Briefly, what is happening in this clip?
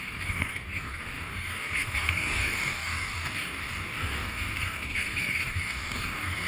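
Skis sliding over groomed snow.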